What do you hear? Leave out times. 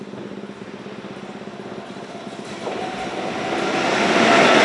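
A low steady hum.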